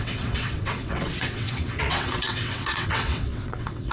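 Scattered metallic clinks and clicks of metal hand tools being handled against a connecting rod cap and engine block, over a low steady hum.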